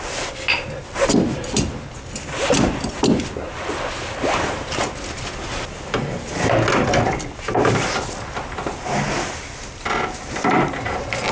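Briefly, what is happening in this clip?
Hand tools and metal front-suspension parts of a Can-Am ATV being handled during reassembly: irregular clinks, knocks and rubbing, a few of them ringing briefly like struck metal.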